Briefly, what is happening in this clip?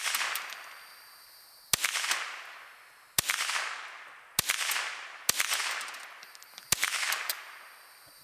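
Ten rifle shots from a .22 rifle, fired one at a time at an uneven pace.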